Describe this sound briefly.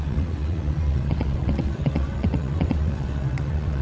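Huff n More Puff video slot machine playing out a spin.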